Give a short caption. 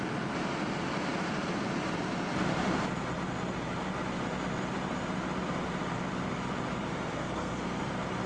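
Cockpit noise of a Robin HR200 light aircraft in flight: the piston engine and propeller drone steadily.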